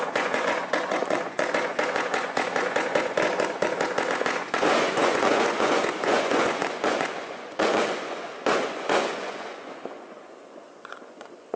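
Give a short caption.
Nico Europe 'Free the Beast' 144-shot firework cake firing: a dense, rapid stream of shots and bursts.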